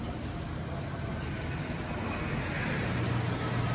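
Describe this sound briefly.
Okinawa Urban Monorail 1000-series train arriving at a platform.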